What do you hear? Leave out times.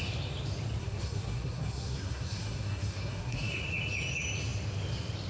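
Spring woodland birdsong.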